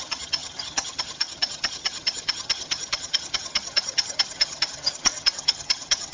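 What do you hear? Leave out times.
Single-cylinder Bruneau stationary engine running steadily under belt load.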